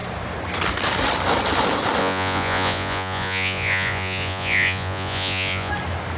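Thin plastic grocery bag rustling and crinkling as it is handled, over a faint low steady hum.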